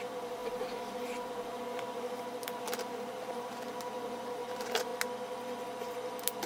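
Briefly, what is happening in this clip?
Ohuhu marker nib rubbing over sketchbook paper while colouring.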